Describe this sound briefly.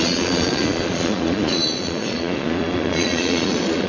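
Freight train cars rolling past: a steady rumble of steel wheels on rail, with frequent short, high-pitched wheel squeals coming and going.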